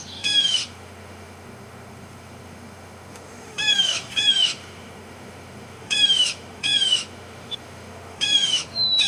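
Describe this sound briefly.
Blue jays calling.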